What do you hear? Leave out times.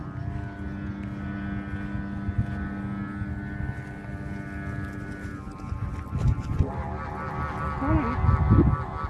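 Kite flutes (sáo diều) on a flying kite, droning in the wind.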